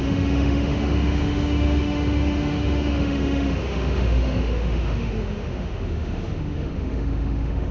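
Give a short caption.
Volvo B7TL double-decker bus running along the road, heard from the upper deck: a low rumble under a steady drivetrain whine, the 'hoover' sound, which sags in pitch and comes back up a few times as the bus slows and picks up again.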